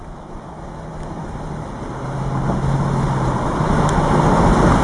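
Vehicle engine hum and road noise that grow steadily louder, with a low steady hum that drops in pitch partway through and later rises again.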